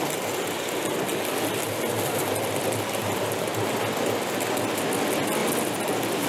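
Model train running on an exhibition layout: a steady mechanical running noise without breaks.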